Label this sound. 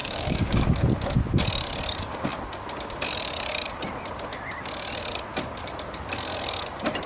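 ratchet windlass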